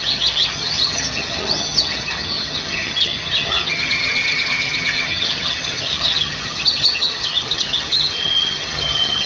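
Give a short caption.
Songbirds singing, with short chirps and trills repeated again and again, over the steady rush of a rocky mountain stream.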